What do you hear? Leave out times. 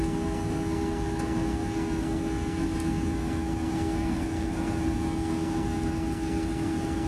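Boeing 737-800's CFM56 turbofan engines spooling up to takeoff thrust, heard from inside the cabin over the wing.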